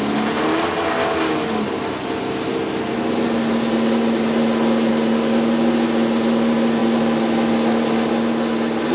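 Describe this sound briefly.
Ligier JS2's Cosworth DFV 3.0-litre V8 race engine starting and warming up.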